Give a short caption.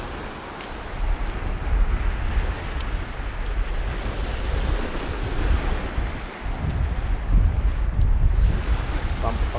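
Small sea waves breaking and washing up a sand-and-shingle shore, with wind buffeting the microphone.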